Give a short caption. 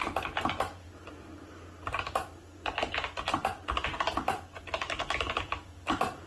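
Typing on the Freewrite Alpha's flush keyboard: quick runs of quiet key clicks broken by short pauses.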